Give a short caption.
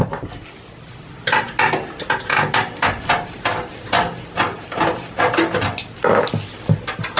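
Irregular clicks, taps and knocks from handling screws, a screwdriver and a steel computer case.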